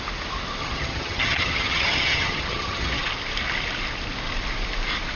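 Water sloshing and splashing alongside a boat as a hooked musky thrashes near the surface by the landing net, over a low wind rumble on the microphone. A single sharp click comes about one and a half seconds in.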